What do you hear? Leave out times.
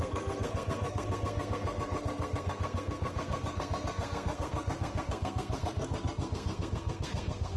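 Royal Enfield Bullet's single-cylinder four-stroke engine idling, a steady run of evenly spaced exhaust thumps.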